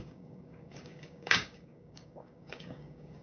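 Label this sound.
chewing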